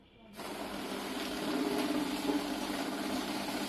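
PARAS 1515 mixed-value currency counting machine starting about half a second in and feeding a stack of banknotes through at high speed: a dense rush of paper over a steady motor hum, which stops abruptly near the end once the batch has run through.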